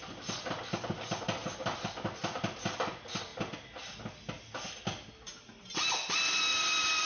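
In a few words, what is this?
ratchet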